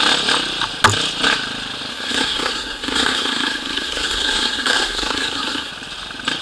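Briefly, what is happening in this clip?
Enduro motorcycle engine running as the bike rides a rough dirt trail, its note rising and falling. Sharp knocks and clatter from the bike hitting bumps.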